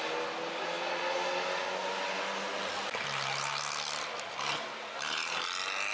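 Pre-war racing car engine pulling uphill, its note rising steadily. About three seconds in a second car's engine takes over and gets much louder about five seconds in as the car passes close.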